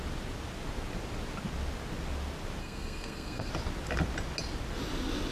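Steady background hiss, with a few light clicks and taps of small parts being handled on the workbench about three and a half to four and a half seconds in.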